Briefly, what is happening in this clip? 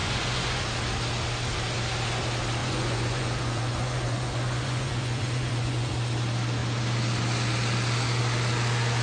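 Case IH Axial-Flow combine's turbocharged diesel engine and threshing machinery running steadily as a loud, even drone with a low hum.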